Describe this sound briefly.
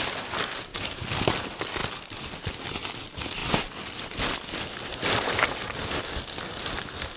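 Gloved hands rummaging through a wheelie bin packed with brown kraft packing paper and plastic bags: continuous rustling and crinkling of paper and plastic.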